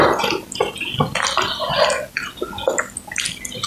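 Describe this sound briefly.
Close-miked mouth sounds of eating saucy instant noodles: wet chewing and lip smacks throughout.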